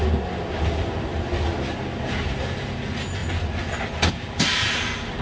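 Hamburg U-Bahn DT3-E train running alongside a station platform, heard from the driver's cab: a steady low rumble of wheels and running gear, with a faint high squeal and two sharp knocks near the end.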